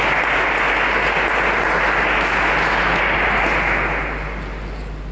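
Audience applauding, the applause dying away about four seconds in.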